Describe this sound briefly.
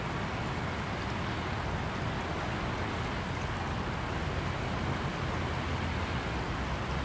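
Steady rush of a small, fast-flowing river, with a low rumble beneath it.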